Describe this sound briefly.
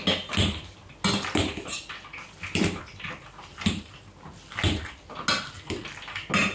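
Wire potato masher working boiled potatoes with butter and lard in a stainless steel pot.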